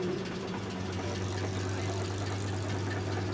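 Ferrari 330 GTO recreation's Tipo 209 V12 idling steadily.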